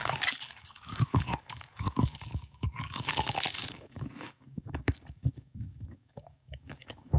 monster bite
this sound can be used in a horror or a creature scene. its perfect for a giant creature
horror, bite, eating, giant, monster, creature, squish, crunch